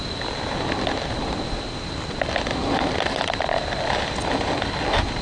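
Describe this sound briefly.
Handling noise while a freshly caught bass is held in the hand.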